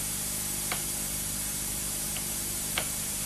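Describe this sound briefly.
Steady hiss and low hum of an old recording, with no speech.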